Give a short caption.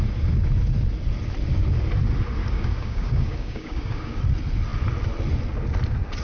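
Wind buffeting the camera microphone as an e-mountain bike rides down a trail, a loud uneven rumble.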